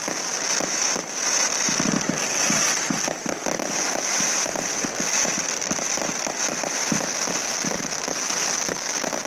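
Consumer firework cakes firing: sharp pops of shots launching and bursting in quick, irregular succession, over the dense fizz of crackling stars.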